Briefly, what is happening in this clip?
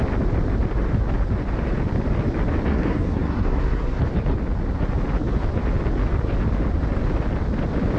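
Steady wind buffeting the microphone on the deck of a moving cruise ship: a heavy, low rush with no distinct events, with the wash of the open sea under it.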